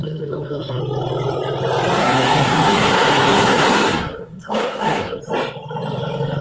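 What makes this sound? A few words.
truck engine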